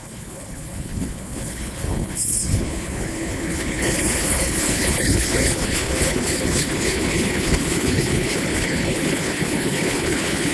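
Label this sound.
freight train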